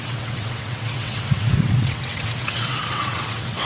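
Steady hiss with a low hum underneath: the open courtroom microphone's background noise during a pause in testimony.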